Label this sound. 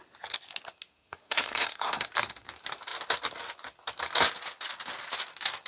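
plastic wrap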